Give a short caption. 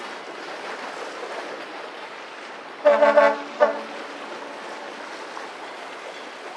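Steady wind and water noise.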